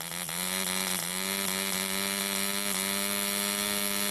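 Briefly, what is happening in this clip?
1945 French Stab 1.25 cc model diesel engine, freshly primed, giving a few sharp pops as it is turned over.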